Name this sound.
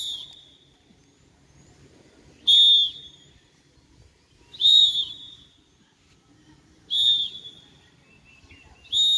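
whistle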